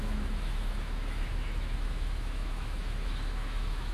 Zhongzheng Rd., Taoyuan Dist., Taoyuan City - At the bus station
At the bus station, Traffic sound